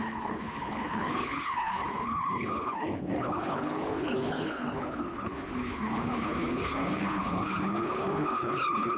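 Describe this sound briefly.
Ford Mustang doing donuts: the engine revs up and down in repeated waves while the rear tyres squeal without a break.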